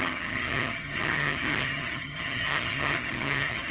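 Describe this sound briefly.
Yamaha YZ450F four-stroke single-cylinder motocross engine, heard from on board while riding. The engine revs up and down over and over.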